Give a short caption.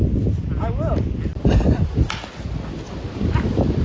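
Wind buffeting the microphone in long gusts, broken by a few sharp cracks of a plastic wiffle ball bat hitting the ball. Scattered high calls and shouts from players come through in the quieter middle stretch.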